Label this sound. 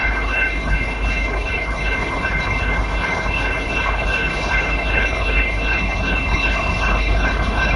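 freight train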